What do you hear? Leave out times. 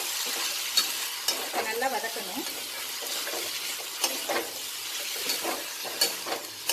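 Mint leaves, onions, garlic and ginger sizzling in hot oil in a steel kadai while a metal spatula stirs them, with frequent sharp clicks and scrapes of the spatula against the pan.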